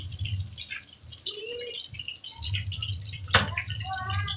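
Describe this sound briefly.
Hot oil in a wok crackling and sizzling with a dense patter of small pops while fried chicken is lifted out into a metal colander.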